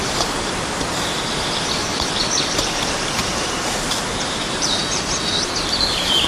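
A hand digging tool scraping and loosening soil in a small hole among roots, with dirt being tossed out and one sharp knock about one and a half seconds in. Birds chirp about four and a half seconds in.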